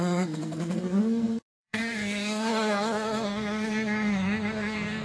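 85cc two-stroke motocross bike engine racing, its pitch rising and falling as the throttle is worked. The sound drops out for a moment a little under one and a half seconds in.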